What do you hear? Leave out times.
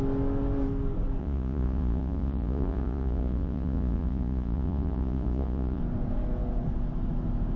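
BMW F80 M3's twin-turbo inline-six through a straight-piped M Performance exhaust with secondary cat delete, heard from inside the cabin while driving.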